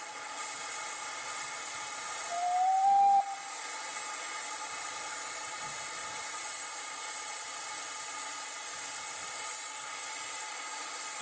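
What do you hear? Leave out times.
Steam locomotive blowing off steam: a loud, steady hiss.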